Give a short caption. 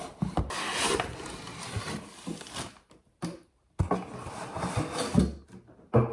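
Mini projector packaging being unpacked by hand: cardboard, foam sheets and plastic rustling, scraping and crinkling in irregular bursts, with a few thunks of the box against the table.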